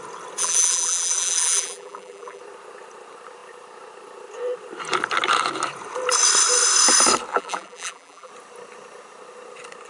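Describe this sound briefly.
Scuba diver breathing through a regulator underwater.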